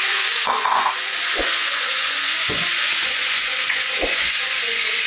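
Chopped pineapple sizzling in hot mustard oil in a non-stick wok, stirred with a wooden spatula that knocks against the pan a few times.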